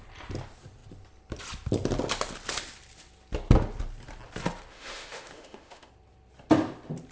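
A cardboard trading-card hobby box being opened and its foil-wrapped card packs pulled out: tearing, crinkling and rustling with small clicks, and two sharp knocks, one about three and a half seconds in and one near the end.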